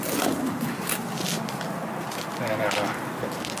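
Handheld-camera handling noise and footsteps on a concrete path: one sharp knock about half a second in, then scattered small clicks and steps.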